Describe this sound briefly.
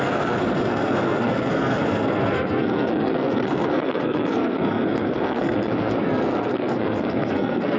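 Vehicle engine running steadily while riding along a road, with wind noise on the helmet-mounted microphone.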